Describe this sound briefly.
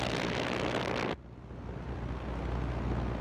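Saijo Denki air conditioner outdoor condenser unit running: a steady low hum with the air rush of its fan.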